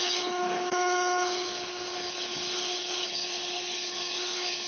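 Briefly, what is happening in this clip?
Belt-driven table saw's circular blade ripping a wooden plank lengthwise: a steady whine under a dense cutting hiss.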